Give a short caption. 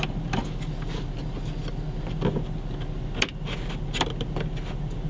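Plastic radio trim bezel on a Dodge Grand Caravan dash being pried at with a plastic trim tool: scattered sharp plastic clicks and snaps.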